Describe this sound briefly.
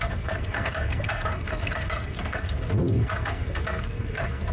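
Heavy, non-stop rain falling steadily, a dense patter of countless drops over a steady low rumble.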